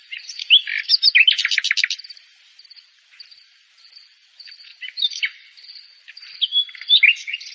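Common nightingale singing: a loud phrase about half a second in that runs into a fast series of repeated notes, then two shorter, quieter phrases of whistles and trills in the second half.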